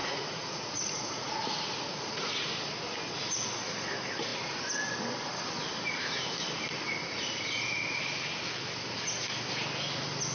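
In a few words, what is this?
insects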